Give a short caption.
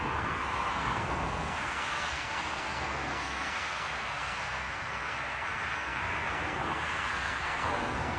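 Airbus A380 on final approach, its jet engines giving a steady rushing noise.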